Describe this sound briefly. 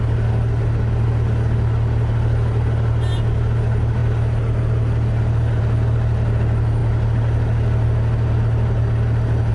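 Semi-truck's diesel engine idling with a steady low hum, heard from the cab.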